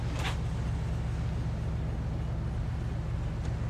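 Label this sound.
drone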